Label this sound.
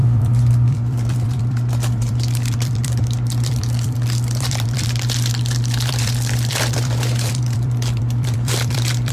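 card pack wrapper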